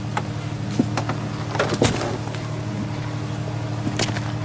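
Car door clicks and knocks as it is opened and a man climbs out, a few separate sharp sounds, over a steady low hum.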